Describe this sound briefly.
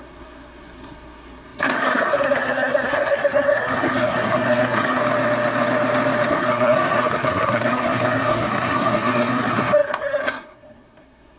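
Scattered knocks and clicks as the machine is handled and loaded.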